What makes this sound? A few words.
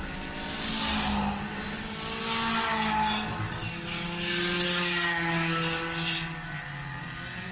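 race car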